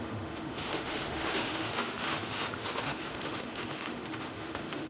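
Paper towel crinkling and rustling in the hands as it wipes up leaked black ink.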